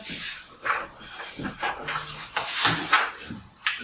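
Paper pages of a hardback book rustling as they are handled and turned by hand, in several short scratchy strokes.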